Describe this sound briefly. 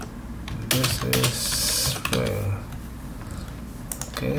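Computer keyboard typing: scattered, irregular keystroke clicks as a short string is typed out.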